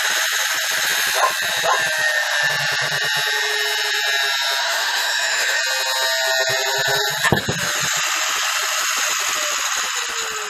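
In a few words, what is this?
angle grinder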